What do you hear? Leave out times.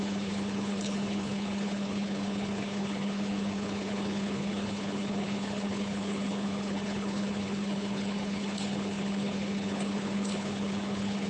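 Steady electrical hum from a running appliance, one constant low tone that never changes, with a few faint short clicks scattered through it.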